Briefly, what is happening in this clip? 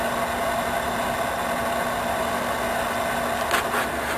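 A steady mechanical hum.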